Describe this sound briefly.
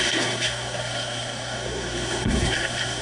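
Seasoning jars being handled at a kitchen counter.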